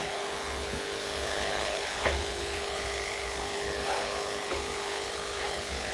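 Electric dog grooming clippers running with a steady hum as they shave the dog's damp coat around the hindquarters, with a couple of faint clicks partway through.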